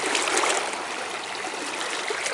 Rivedoux-Plage, France - The sea
Sound of the sea at the quiet Rivedoux beach.
19 May 2018, 17:00